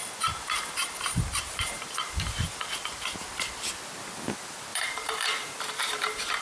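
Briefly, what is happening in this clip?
Metal handle sections of a Gramfire folding shovel being screwed together.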